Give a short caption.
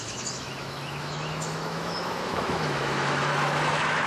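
Nickel Plate Road 765, a 2-8-4 Berkshire steam locomotive, working toward the listener: its exhaust and running noise swell as it nears, over a low steady hum.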